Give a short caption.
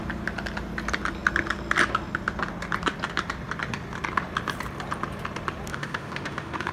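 Horse's hooves on a cobblestone path.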